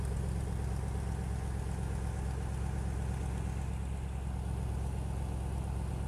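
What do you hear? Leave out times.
The Strizh-7 passenger motor boat's engine running steadily under way, with water rushing along the hull.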